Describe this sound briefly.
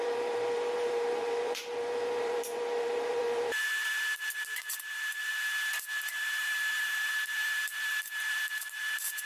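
Stick (MMA) electrode welding arc crackling and sizzling while tacking galvanized steel angle brackets onto sheet steel.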